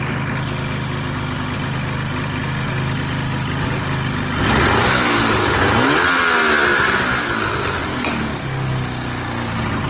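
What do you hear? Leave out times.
Freshly rebuilt 2004 Ski-Doo SDI two-stroke snowmobile engine, with a new crank, pistons and oil pump, idling steadily on one of its first runs.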